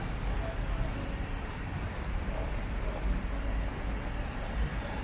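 Steady road traffic noise from cars passing along a multi-lane city avenue.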